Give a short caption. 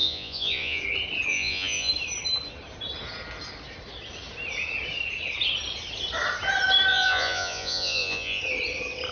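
Several birds singing in a faint mixed chorus of chirps and warbles.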